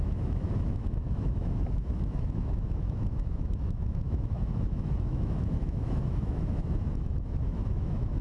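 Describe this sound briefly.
Wind from the hang glider's flight rushing over the camera's microphone: a steady, loud, low wind noise that does not let up.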